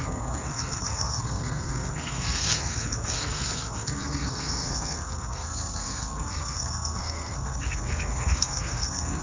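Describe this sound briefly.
Insects calling from the grass.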